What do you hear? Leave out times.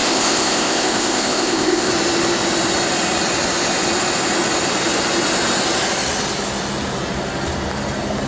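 The factory-supercharged 312 cubic-inch V8 of a 1957 Ford Thunderbird F-code idling steadily.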